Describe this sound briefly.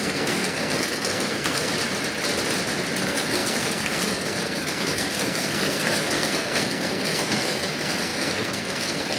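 Heavy hail falling, a dense, steady clatter of countless small hailstone impacts on paving, a patio table and garden beds.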